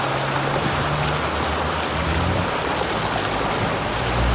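Whitewater rapids rushing loudly over rocks in a small river, a steady hiss of churning water. A low rumble grows stronger near the end.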